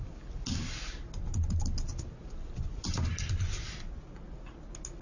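Typing on a computer keyboard: irregular runs of key clicks, with a few louder keystrokes spread through.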